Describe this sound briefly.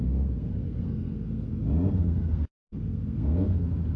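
Superbike engines running at low speed in a group.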